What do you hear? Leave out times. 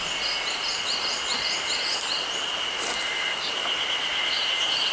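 Outdoor summer ambience.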